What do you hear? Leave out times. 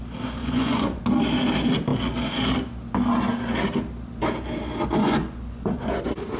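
Metal blade of a painter's multi-tool scratching grooves into partly hardened water putty, in a series of short scraping strokes.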